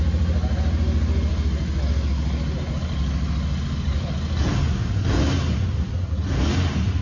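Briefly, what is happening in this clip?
Royal Enfield Continental GT 650's 648 cc parallel-twin engine on its stock exhaust, idling just after a cold start.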